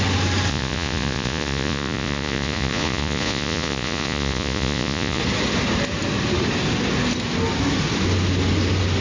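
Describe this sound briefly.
Steady, even rush of rain falling.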